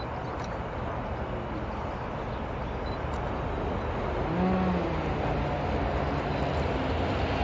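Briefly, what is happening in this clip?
Class 66 freight locomotive's two-stroke V12 diesel engine approaching with a train of box wagons, its low drone growing steadily louder.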